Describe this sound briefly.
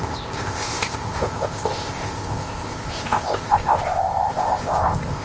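Hens clucking.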